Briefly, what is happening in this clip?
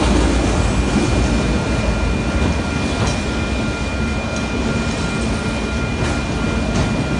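Freight train of autorack cars rolling past at steady speed: a continuous rumble and rattle of wheels on the rails. Two steady high-pitched tones run through it the whole time.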